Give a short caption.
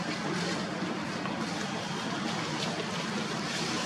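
Steady outdoor background hiss, with brief rustles of dry leaves several times as monkeys move over the leaf-strewn ground.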